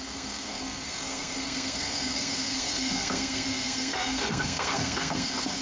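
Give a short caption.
Miniature 12¼ inch gauge steam locomotive hissing steadily as steam escapes from it.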